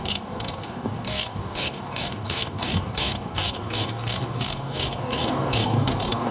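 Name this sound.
ratchet wrench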